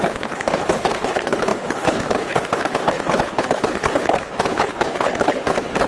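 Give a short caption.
Hardix Aftershock Thunder firework cake, a 90-shot report cake, firing a fast, unbroken barrage of bangs.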